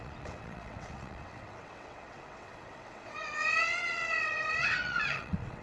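An animal's long, high-pitched call, cat-like, lasting nearly two seconds from about three seconds in and dropping in pitch at its end. A short low thud follows just before the end.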